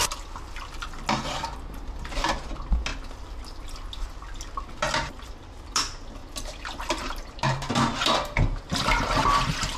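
Cold tap water running onto blanched oyster mushrooms in a pot, cutting off about half a second in. Then water splashing and dripping as the mushrooms drain in a mesh strainer and are pressed with a steel bowl to squeeze the water out, with sharp knocks of metal on metal. Water rushes again near the end.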